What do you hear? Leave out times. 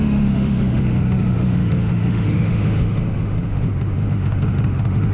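Yamaha RD350's two-stroke parallel-twin engine running under way.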